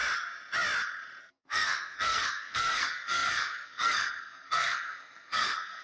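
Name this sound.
crow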